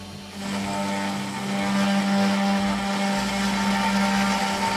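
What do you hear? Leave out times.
CNC router spindle running with a 1/8 in O-flute end mill milling a slot in 6061 aluminium plate, a steady whine with a grinding cutting note.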